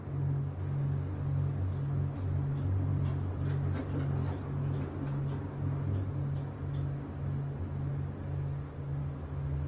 Cloche de l'église de Fruges (Pas-de-Calais)
Le tintement.
France métropolitaine, France, 11 March 2019